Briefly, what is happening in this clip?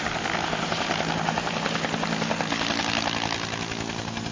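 Firefighting helicopter with an underslung water bucket flying close.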